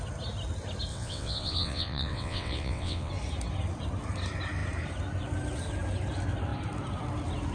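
Outdoor ambience: small birds chirping in a quick flurry a second or two in, over a steady low rumble, with a faint siren wailing slowly up and down later on.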